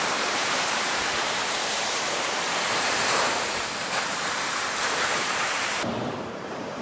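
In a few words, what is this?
sea waves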